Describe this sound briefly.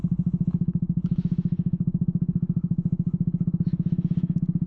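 Motorcycle engine idling with a steady, rapid, even pulse.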